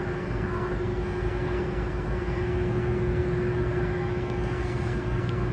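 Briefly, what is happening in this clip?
Steady low hum of a large room's background machinery, with one constant mid-pitched tone and a few faint clicks.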